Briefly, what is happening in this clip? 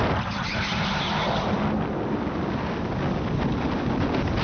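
Electric go-kart driven at speed, heard from the driver's seat: a steady rumble of tyres and chassis on the track, with wind buffeting the microphone.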